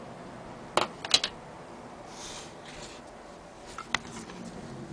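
Handling of an antique Willcox & Gibbs sewing machine being turned over: sharp metal clicks and knocks, three close together about a second in, a brief rustle, then a single click later on.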